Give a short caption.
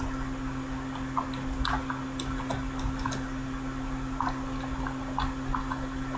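Computer keyboard keys tapped in an irregular typing rhythm, with a steady low electrical hum underneath.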